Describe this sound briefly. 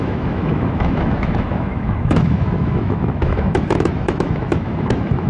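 Fireworks display going off.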